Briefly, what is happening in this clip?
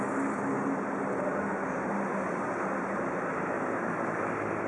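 Steady rushing noise: wind on the microphone mixed with the distant running of an approaching Trensurb electric multiple unit.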